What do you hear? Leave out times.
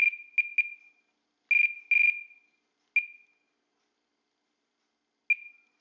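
Spektrum RC transmitter beeping as its menu is scrolled and selected: short high beeps, singly and in quick runs of two to four.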